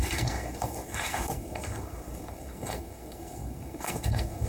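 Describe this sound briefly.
Paper being handled on a sliding paper trimmer: a sheet rustling and sliding as it is lined up under the rail, with light clicks and taps.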